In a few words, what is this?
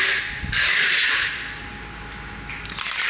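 shockwave therapy machine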